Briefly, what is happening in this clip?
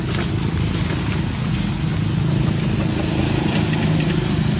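Steady low rumble of background noise.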